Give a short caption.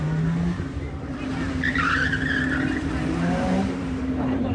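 Several cars accelerating hard away from a start line one after another, their engines revving up in pitch as they pull away.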